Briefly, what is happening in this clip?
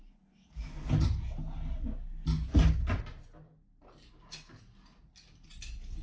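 Handling noise from the parts of an Aqua Lung Rogue BCD on a wooden table: irregular knocks, clicks and rustling of nylon straps, plastic buckles and fittings, with low thumps as pieces are moved and set down.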